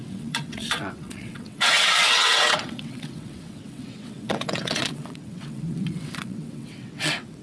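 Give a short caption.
Scattered small metallic clicks and clinks of hand tools and bolts being worked on a motorcycle skid plate, over a low steady hum.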